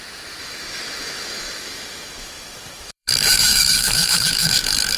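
Gentle surf and wind at the water's edge, then, after a sudden jump in loudness about three seconds in, wind buffeting the microphone with a steady high whine while a conventional fishing reel is cranked to retrieve line.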